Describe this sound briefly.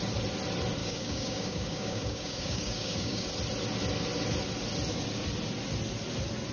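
Sliced onions sautéing in oil in a nonstick skillet, stirred with a silicone spatula: a steady sizzling hiss over a constant low rumble.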